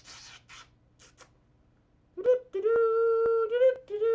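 A voice singing a wordless tune of long, steady held notes at a fairly high pitch, with short slides between them, starting about halfway in. A few soft breathy sounds come before it.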